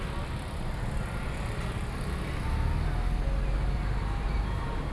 Sec., Zhongshan Rd., 宜蘭市中山里 - walking on the Road
Various shops voices, Traffic Sound, walking on the Road
Sony PCM D50+ Soundman OKM II